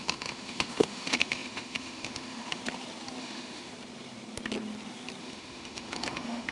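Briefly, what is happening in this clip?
Wiring harnesses and plastic connectors being handled under a car dashboard: irregular rustles, clicks and snaps of wire and plastic, over a steady faint hum.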